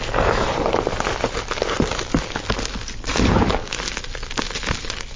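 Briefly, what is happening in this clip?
Hands squeezing and crushing crumbled yellow gym chalk in loose chalk powder, a continuous soft crunching of the powdery chalk.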